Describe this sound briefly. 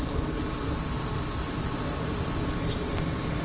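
Steady low outdoor rumble with no distinct events, and a few faint short high chirps now and then.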